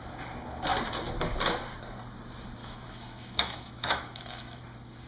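Thin stream of water trickling from a vacuum-operated motorcycle petcock onto a wet concrete floor, the reserve outlet open under vacuum. A brief clattering rustle comes about half a second in, and two sharp clicks just before and after three and a half seconds in.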